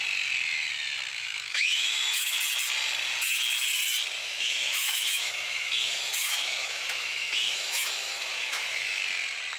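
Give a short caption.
Angle grinder cutting chicken wire.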